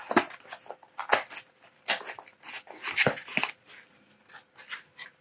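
Handling noises of a small cardboard accessories box being put back into a PC case: a string of short irregular rustles, scrapes and light clicks, thinning out near the end.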